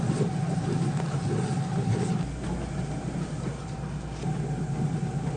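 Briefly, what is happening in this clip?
Gelato machine's motor running steadily, a low hum with a thin whine, as it churns gelato in its steel bowl with chocolate sauce being mixed through.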